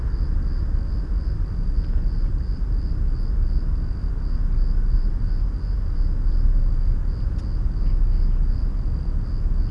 Punto Franco Vecchio, Trieste, Italy - not so quiet night
early september night sounds in old Trieste free port, crickets, bats ...